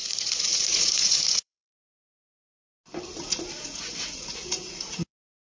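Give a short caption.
Oil sizzling in a stainless steel frying pan of chicken keema, in two stretches that start and stop abruptly with dead silence between.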